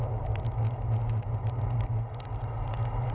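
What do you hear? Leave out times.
Bicycle ride in heavy rain heard from a handlebar-mounted GoPro Hero 4: a loud, steady low rumble of road vibration, tyre hiss on wet pavement, and frequent sharp ticks of raindrops striking the camera.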